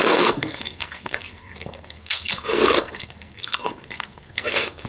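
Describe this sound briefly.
A person eating instant ramen noodle soup close to the microphone.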